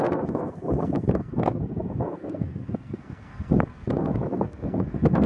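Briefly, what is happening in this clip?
Strong wind buffeting a handheld camera's microphone in uneven gusts, with scattered short crackles and knocks.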